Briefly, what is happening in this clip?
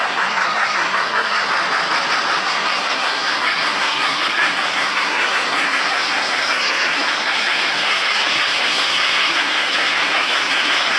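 Steady rushing road and wind noise from a car driving along a highway, with a working steam locomotive running alongside on the parallel track.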